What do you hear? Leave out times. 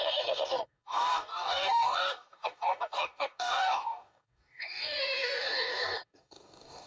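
A string of separate recorded animal calls with short gaps between them.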